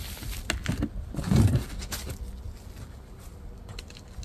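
Footsteps and a foot plant on a tee pad as a disc golfer throws, with one low thud about one and a half seconds in and a few faint ticks after.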